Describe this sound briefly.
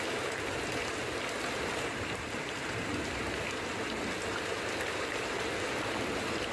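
Heavy rain falling on a tin roof: a steady, even hiss with scattered sharp drop hits, and water running off the roof edge.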